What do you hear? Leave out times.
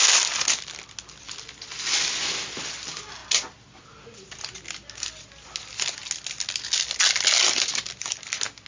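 Trading card packs being torn open and their wrappers crinkled, in several separate bursts.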